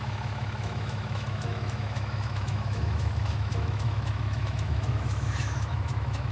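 Ram 2500's Cummins turbo-diesel engine idling steadily: a low, even rumble with a faint repeated ticking over it.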